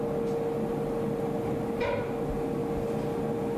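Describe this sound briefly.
Wooden pestle pounding banana peels and shredded paper in a large wooden mortar, mashing them into a pulp for fuel briquettes.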